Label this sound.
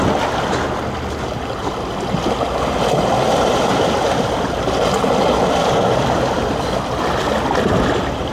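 sea waves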